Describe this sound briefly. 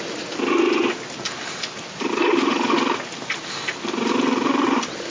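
Pug puppies grunting and snuffling in short repeated bursts.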